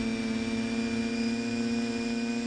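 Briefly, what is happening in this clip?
TBS Discovery quadcopter's electric motors and propellers whirring in flight, a steady multi-pitched whine heard from the onboard GoPro.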